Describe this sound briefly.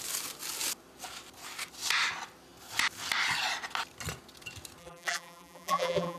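Plastic and glass food containers and lids clicking and knocking as they are handled, with two stretches of pouring liquid, one of them liquid poured from a jar into a plastic strainer container.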